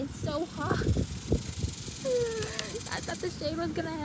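A woman's voice in short, quiet bits of speech, over a faint hiss, low wind rumble on the microphone and a few rustles and clicks from handling a cloth tote bag.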